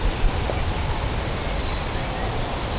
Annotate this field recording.
Walking though dry grass to listen to the birds and the stillness of a sunny June day, with a light breeze during Lockdown in Norfolk in the UK. Recording made by sound artist Ali Houiellebecq.